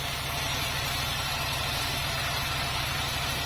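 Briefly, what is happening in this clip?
Band sawmill running steadily, a constant low machine hum with no change in load.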